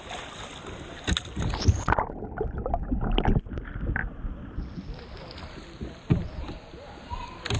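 Water splashing and gurgling around a sea kayak as it capsizes and is rolled back upright with sweeps of the paddle. The sound turns muffled for stretches and splashes loudly near the end as the boat comes up.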